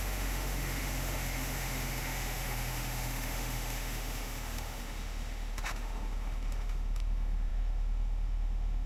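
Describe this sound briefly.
A 2009 Pontiac G8 GXP's 6.2 L LS3 V8 idling steadily.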